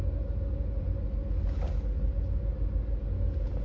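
Steady low rumble and hum of a car idling, heard from inside the cabin.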